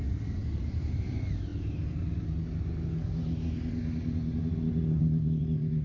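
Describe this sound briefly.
Motorcycles and cars passing in slow, steady traffic with their engines running.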